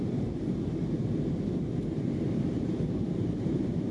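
Steady low rumble of an Airbus A319 in flight, heard inside the passenger cabin: engine and airflow noise, even throughout with no distinct events.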